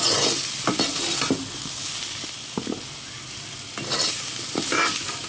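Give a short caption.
Jackfruit pieces sizzling as they fry in hot mustard oil in a kadhai over high heat.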